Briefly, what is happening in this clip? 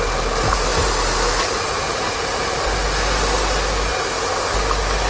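Handheld hair dryer blowing steadily while hair is combed through.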